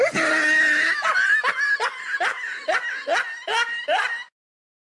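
Loud laughter, a rapid run of repeated laughs about three a second, cut off abruptly after about four seconds.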